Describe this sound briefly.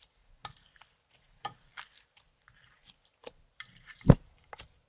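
Clear slime mixed with makeup and glitter being squished and stretched by hand.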